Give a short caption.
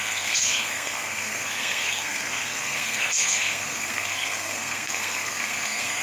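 Eggs and potatoes sizzling steadily as they fry in masala in a non-stick wok.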